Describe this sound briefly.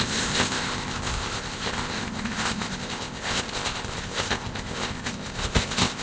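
Tissue paper crinkling and rustling in irregular handfuls as it is unfolded and peeled back from around a boxed handbag. A faint steady low hum sits underneath.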